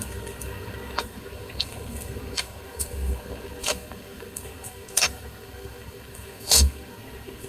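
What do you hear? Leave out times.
Scattered small clicks and ticks of fingers working at a laptop LCD panel, peeling back the tape that holds down the display cable connector.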